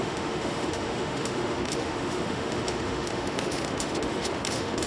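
Scattered light metallic clicks and ticks, growing more frequent about one and a half seconds in, over a steady hiss. They come from a metal anodizing probe touching and shifting small titanium dental abutments in a plastic basket in the bath.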